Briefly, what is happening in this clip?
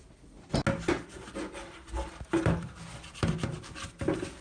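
Knocks and clicks from parts of a greasy kitchen hood blower being handled.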